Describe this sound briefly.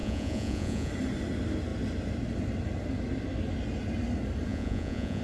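Intermodal freight train rolling past close by: the steady rumble of trailer-on-flatcar and double-stack container cars running on the rails.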